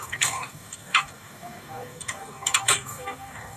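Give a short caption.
Screwdriver turning a screw into a baby swing's frame joint.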